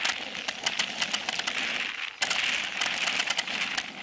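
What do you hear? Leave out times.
Specialized Epic Pro mountain bike descending a dirt singletrack: a continuous crackling hiss of knobby tyres over loose dirt and gravel, with frequent sharp clicks and rattles from the bike and from stones.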